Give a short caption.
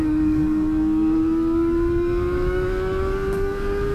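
Kawasaki sport motorcycle's engine under way, its pitch slowly rising and sinking with the throttle and stepping abruptly at about five gear changes, with wind rushing over the microphone.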